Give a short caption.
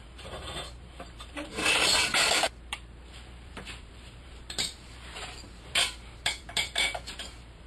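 Steel frame and clamp brackets of a 36-inch Alaskan chainsaw mill clinking and clattering as they are fitted and clamped onto a chainsaw bar: irregular metal knocks and rattles, in clusters with short pauses between.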